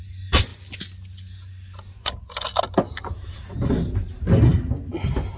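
A single suppressed rifle shot from a 22BR fitted with a Wedgetail suppressor, a sharp supersonic crack about half a second in, the bullet clocked at about 3,255 ft/s. It is followed by a few metallic clicks and low rustling handling noise as the shooter moves at the rifle.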